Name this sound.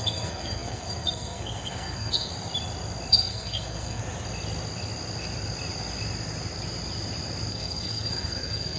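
cricket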